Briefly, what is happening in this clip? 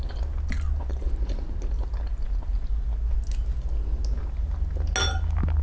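Close-miked chewing and eating of dolma, soft stuffed vine leaves and onions with rice, with many small mouth clicks.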